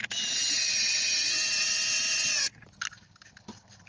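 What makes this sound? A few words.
drill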